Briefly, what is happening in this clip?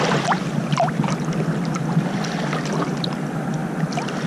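Small waves lapping at a pebbly lake shore.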